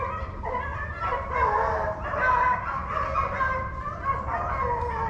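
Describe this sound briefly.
A pack of beagles baying on a swamp rabbit's trail, many voices overlapping in a steady chase cry.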